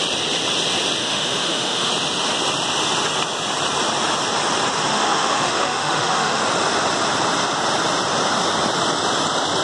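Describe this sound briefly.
Muddy rainwater runoff pouring over a small eroded red-earth bank and rushing steadily across rocks and loose earth: flash floodwater from heavy rain.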